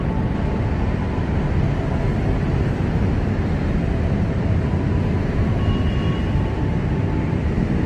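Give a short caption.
Electric commuter trains at a station platform: a steady rumble of train running on the rails.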